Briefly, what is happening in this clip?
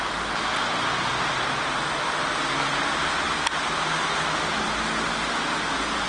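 Steady city road traffic: cars and a trolleybus driving past on a snowy street, engines humming under constant tyre noise.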